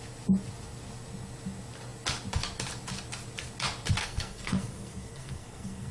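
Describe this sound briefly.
Tarot cards being shuffled by hand.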